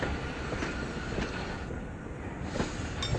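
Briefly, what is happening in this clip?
Heritage wooden passenger carriages rolling slowly past close by: a steady rumble from the wheels, with frequent irregular clicks and clacks as they run over the rail joints.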